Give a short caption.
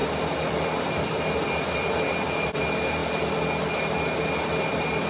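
Manual metal lathe running steadily, with a steady high tone over its broad running noise.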